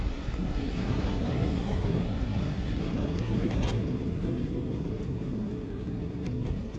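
Wind buffeting the microphone over breaking surf, a steady low rumble, with a few faint clicks about halfway through and again near the end.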